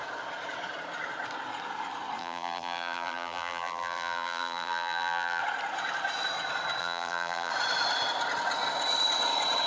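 A model Class 47 diesel locomotive's sound decoder playing a Class 47 diesel engine sound through its speakers, mixed with the mechanical running noise of the model's motor, gears and wheels. It grows louder as the locomotive comes near, loudest about nine and a half seconds in as it passes, then eases a little.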